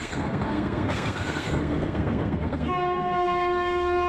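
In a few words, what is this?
train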